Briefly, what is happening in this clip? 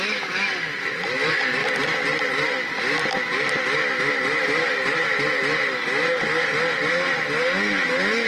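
Snowmobile engine pulling through deep powder, its pitch rising and falling with the throttle.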